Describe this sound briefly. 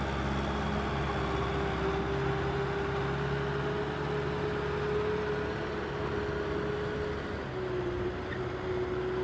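Kubota M6040SU tractor's diesel engine running steadily under load while it tows a loaded trailer. It fades as the tractor moves away.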